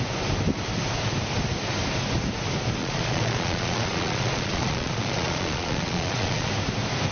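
Heavy storm surf raised by Hurricane Sandy, breaking in a steady rush, with strong wind buffeting the microphone.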